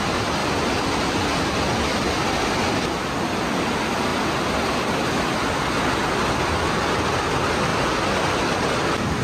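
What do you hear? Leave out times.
The Aare river rushing through a narrow rock gorge: a steady, even noise of fast-flowing white water that changes slightly in level several times.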